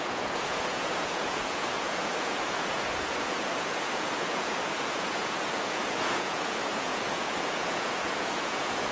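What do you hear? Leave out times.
Fast mountain stream rushing over rocks.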